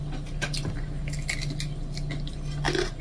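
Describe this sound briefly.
Someone chewing crisp fried dried fish close to the microphone: soft crunches and small crackling clicks.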